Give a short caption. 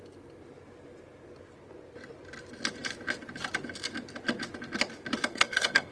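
Djungarian hamster gnawing at the edge of its hideout.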